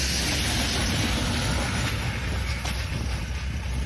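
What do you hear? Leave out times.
Regional passenger train passing.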